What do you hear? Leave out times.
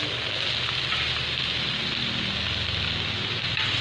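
Pork belly sizzling steadily in a hot tabletop grill pan, with a few sharp clicks of metal tongs against the pan as the slices are turned.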